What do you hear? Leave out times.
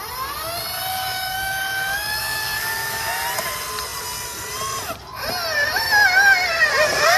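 Electric drive motors of a Despe RC model excavator whining as the boom and arm move.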